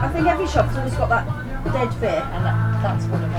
Changing sounds along the High Street, Worcester, UK - Shops-People
Recorded during a walk along the High Street shopping area with snatches of conversations, street entertainers and the changing ambient image as I visit locations and change direction.
England, United Kingdom, 4 July